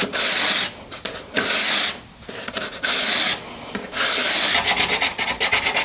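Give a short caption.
Hand sanding with a small folded piece of sandpaper, scratched rapidly back and forth into a crack in a reclaimed pallet-wood board.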